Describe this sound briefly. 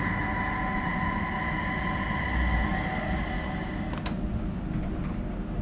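Rhein-Neckar-Verkehr M8C-NF tram running, its retrofitted inverter traction drive giving a steady high whine.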